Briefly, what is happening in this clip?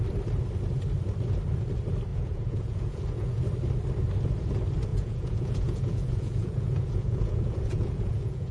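Car driving on a snow-covered road, heard from inside the cabin: a steady low rumble of engine and tyre noise.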